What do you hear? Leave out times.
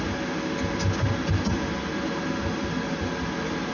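Computer keyboard keys struck a few times at irregular intervals, about five separate sharp clicks, over a steady background hiss.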